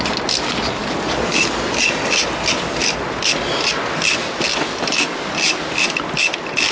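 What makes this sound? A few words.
ratchet wrench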